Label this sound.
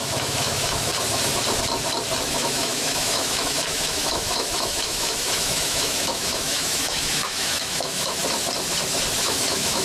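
wok stir-frying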